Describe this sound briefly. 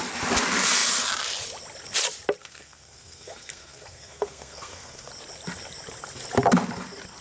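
Water splashing at the surface of a tilapia pond as the fish rise for feed.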